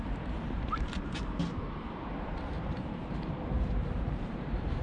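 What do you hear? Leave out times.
Shop door latch clicking and the door opening.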